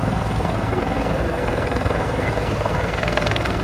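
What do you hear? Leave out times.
Helicopter rotor and engine noise, loud and steady, with voices under it.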